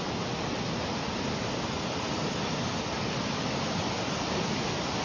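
Steady, even rushing of surf and moving sea water from a tsunami surge, with no distinct breaks or splashes.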